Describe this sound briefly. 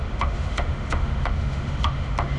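A steel cleaver chopping roast pork on a thick round wooden chopping block.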